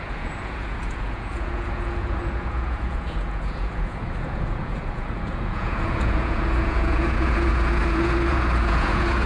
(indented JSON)
{
  "title": "Kongjiang Road, Yangpu District - walking on the road",
  "date": "2013-11-26 11:24:00",
  "description": "Walking on the street, various shops walking between residents, Traffic Sound, Binaural recording, Zoom H6+ Soundman OKM II",
  "latitude": "31.28",
  "longitude": "121.52",
  "altitude": "8",
  "timezone": "Asia/Shanghai"
}